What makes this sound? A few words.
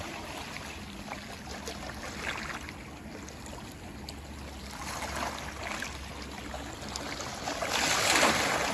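sea waves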